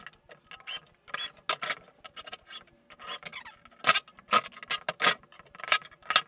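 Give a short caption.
Metal bolts clinking as they are dropped into the holes of a bar stool's metal swivel plate and handled.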